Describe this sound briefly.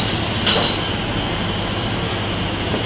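Commercial kitchen background: a steady rush and hum of ventilation, with a few sharp clinks and knocks of metal utensils and pans now and then.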